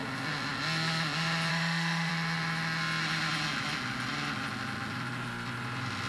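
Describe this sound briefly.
Stepper motors of a homemade XY table running slowly, a steady humming whine that shifts between a few pitches as the carriages travel along their metal rails.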